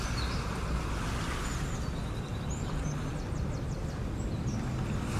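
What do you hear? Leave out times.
Seaside ambience.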